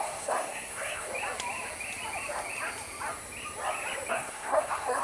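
A pack of hunting dogs barking and yelping in quick, overlapping calls, several a second.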